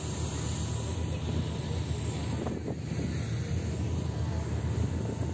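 Passenger motor boat under way: its engine running with a steady low drone, mixed with wind buffeting the microphone.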